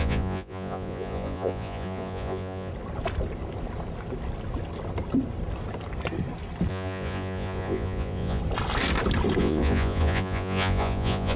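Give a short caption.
Scattered knocks and clicks of tackle and handling on a fishing boat, with a low rumble of wind.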